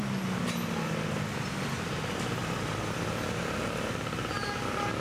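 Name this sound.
train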